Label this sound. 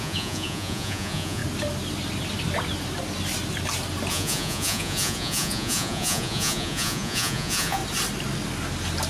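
washing meat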